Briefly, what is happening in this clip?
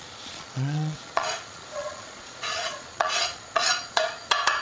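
A spoon stirring onion in oil in a metal pan.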